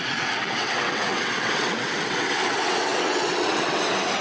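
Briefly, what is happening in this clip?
Boeing 737 jet airliner on final approach passing low overhead.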